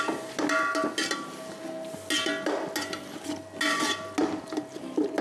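Perforated metal ladle scraping and knocking against a metal pot as minced meat is stirred and mixed into the masala. The knocks come irregularly, several with a brief metallic ring.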